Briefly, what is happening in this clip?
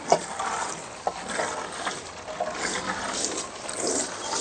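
Water sprinkling and trickling onto compost as freshly sown carrot seed is watered in, an uneven splashing hiss.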